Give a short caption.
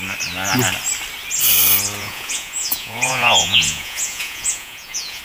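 Wild birds chirping: a rapid, continuous run of short, high, falling chirps, with a man's low voice saying a few brief words.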